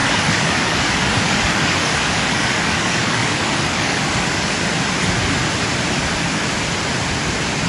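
Steady, even rushing of water, unchanging in level, with no distinct events standing out.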